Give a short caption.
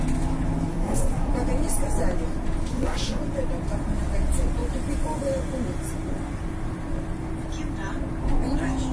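Solaris Trollino II 15 AC trolleybus heard from inside, its electric traction motor whining up in pitch as it pulls away and falling as it slows, over a steady hum.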